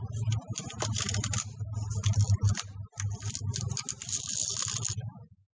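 Daisy Red Ryder lever-action BB gun being worked by hand between shots: a run of sharp metallic clicks and short rattles over a low rumble, stopping about five and a half seconds in.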